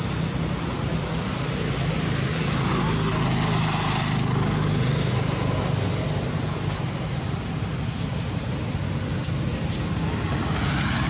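A motor vehicle engine running steadily with a low hum, getting louder about three and a half to four and a half seconds in and again near the end, as a vehicle passing by.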